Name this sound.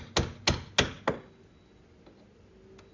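hammer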